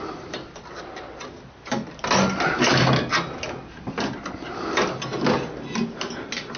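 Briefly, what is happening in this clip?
Irregular clicks, knocks and rattles as the sheet-metal chassis and parts of a Sony Bravia KDL-46XBR4 LCD TV are handled and shifted during disassembly.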